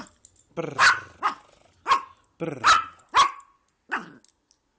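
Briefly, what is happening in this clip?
Yorkshire terrier barking in short, spaced barks.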